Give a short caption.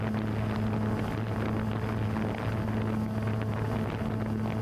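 Camera drone's motors and propellers humming steadily as it climbs.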